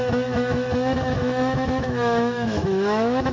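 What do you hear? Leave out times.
Toyota AE86 Trueno's engine heard from inside the cabin.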